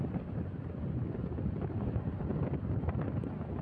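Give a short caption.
Steady wind buffeting on the microphone at the open side window of a moving car, over the car's road noise.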